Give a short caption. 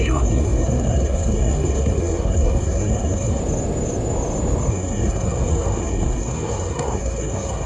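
Steady, high-pitched pulsing insect trill over a low outdoor rumble.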